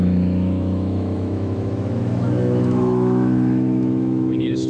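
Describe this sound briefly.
Lowered Toyota Chaser sedan driving slowly past at low revs.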